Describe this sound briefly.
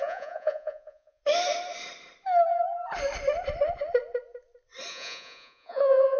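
A little girl crying and weeping: wavering, high sobbing cries in short bouts, broken by sharp gasping breaths.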